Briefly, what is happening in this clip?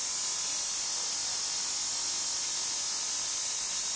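Electric hydraulic pump unit of a Plarad hydraulic torque wrench running steadily, a constant high-pitched motor hiss.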